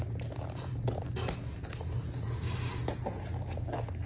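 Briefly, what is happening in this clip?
Cardboard and paper packaging of an Apple Watch box being handled and opened by hand: scattered rubbing, scraping and tearing.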